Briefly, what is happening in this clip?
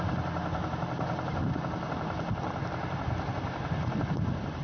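Vintage tractor engine running steadily as the tractor drives along, with a few short knocks over it.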